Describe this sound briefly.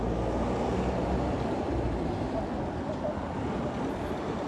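Indistinct chatter of a waiting crowd over steady street traffic.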